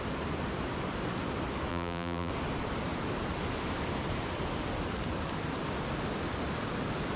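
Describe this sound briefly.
Loud, steady rush of water from a mountain headwater stream.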